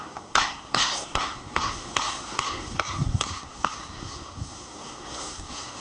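A mallet driving a tent peg into the ground: about ten sharp knocks at an even pace, roughly two and a half a second, stopping a little after three and a half seconds in.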